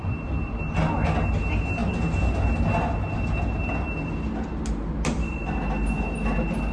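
A 1995 Express (GEC) lift's doors sliding open at a landing, a rumbling run of the door gear under a steady high-pitched whine. Two sharp clicks come about four and a half seconds in.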